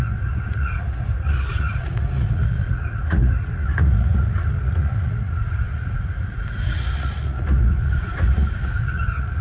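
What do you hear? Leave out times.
Rear carriage of a 15-inch-gauge Bure Valley Railway train running along the track, heard from inside the compartment: a steady low rumble with a faint steady whine above it. Sharp knocks come in pairs several times as the wheels cross rail joints.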